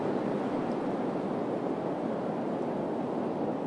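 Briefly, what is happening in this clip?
Wind blowing steadily, a continuous low rushing noise with only slight swells in level.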